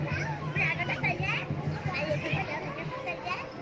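Children's voices chattering and calling out, with a steady low hum underneath that fades out near the end.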